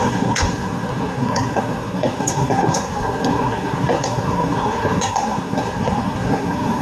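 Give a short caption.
Irregular sharp clicks and small knocks as a hand screwdriver works screws out of a Yamaha THR10 guitar amp's casing, about ten in all, over a steady faint hum.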